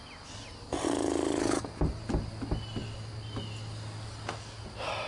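A raspy groan of just under a second from a man. It is followed by a thud and several lighter knocks on a door.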